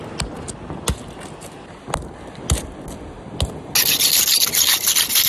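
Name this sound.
knife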